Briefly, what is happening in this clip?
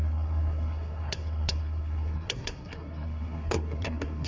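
A 1/2-inch-drive click-type torque wrench ratcheting and clicking as trailer wheel lug nuts are tightened to 80 foot-pounds. The sharp clicks come at irregular intervals throughout, over a steady low hum.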